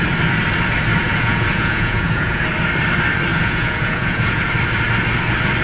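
Vintage Vespa scooter's single-cylinder two-stroke engine idling steadily, freshly started from cold on the choke.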